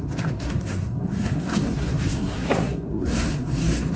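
Pages of a handmade paper junk journal being flipped by hand: a series of faint, soft paper rustles and swishes.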